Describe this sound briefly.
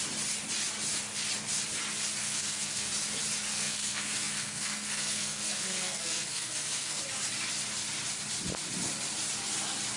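Bottle sticker-labeling line running: a continuous loud hiss-like machine noise over a steady hum, with frequent small clicks and rattles.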